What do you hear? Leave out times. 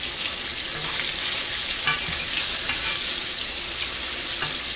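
Breaded salmon pieces deep frying in a pot of hot oil, the oil bubbling and sizzling steadily.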